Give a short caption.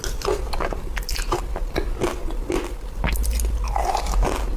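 Ice covered in dry matcha powder being bitten and chewed right at close-up lapel microphones.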